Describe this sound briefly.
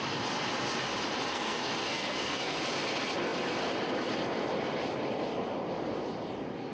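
Gas turbine engine of a radio-controlled Lockheed T-33 model jet running at high thrust for takeoff: a steady jet hiss with a thin high whine.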